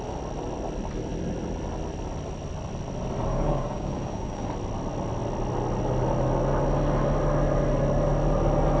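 Engine of a vehicle driving across the ice: a steady low hum that grows gradually louder as it approaches.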